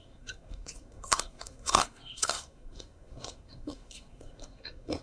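A person chewing and crunching food close to a clip-on microphone: a run of sharp clicks and crackles, loudest about one to two seconds in.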